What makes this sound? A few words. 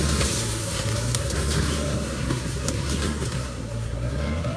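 SUV engine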